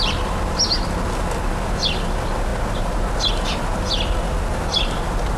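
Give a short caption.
A small songbird chirping over and over.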